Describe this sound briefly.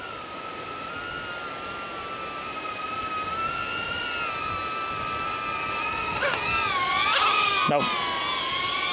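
DJI Neo quadcopter's motors and propellers whining in flight, the pitch rising and falling as the throttle changes.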